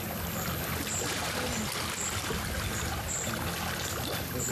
Soundscapes > Nature
Corfu - Southern Beach - Waves Lapping, Boats Engines, Birds, Distant People
Field-recording made in Corfu on an iPhone SE in the summer of 2025.
boats, corfu, lapping, nature, seaside, waves